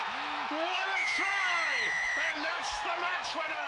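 Stadium crowd cheering as a try is scored, with a man's excited commentary over it. About a second in, a referee's whistle blows one steady blast lasting just over a second.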